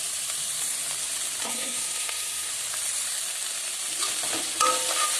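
Chicken momo filling of shredded cabbage and onion sizzling in a hot metal wok as it is stir-fried, the metal spoon scraping through it. A sharp metal clink of the spoon against the wok near the end.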